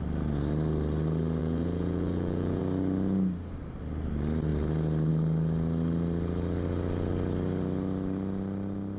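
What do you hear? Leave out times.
Semi truck's diesel engine pulling up through the gears.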